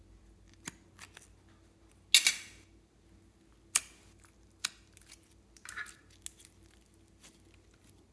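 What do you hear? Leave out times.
Clear glitter slime being squeezed and pressed by hand in a glass bowl: scattered sharp pops and clicks as trapped air bursts.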